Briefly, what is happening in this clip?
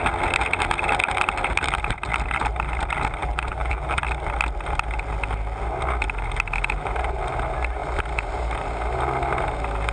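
Sea-Doo personal watercraft running at speed across a lake: a loud, steady engine drone mixed with the rush of water spray along the hull.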